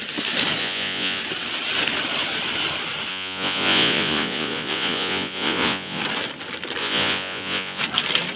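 Potting soil mixed with cocopeat pouring out of a plastic sack into a plastic tub: a steady rushing hiss. Near the end the sack's plastic crinkles and crackles as it is shaken out.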